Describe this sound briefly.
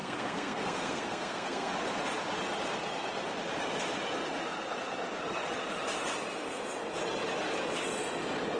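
Reading & Northern passenger coaches rolling past at speed: a steady loud rumble with repeated sharp clicks of the wheels over rail joints and the crossing.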